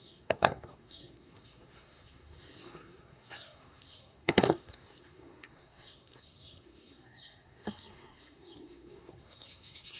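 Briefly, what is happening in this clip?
Small birds chirping in the background.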